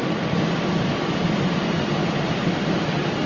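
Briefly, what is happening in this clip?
Steady flight-deck noise of a Boeing 747-400 in descent: an even rushing of airflow with a low hum underneath and faint steady tones above it, unchanging throughout.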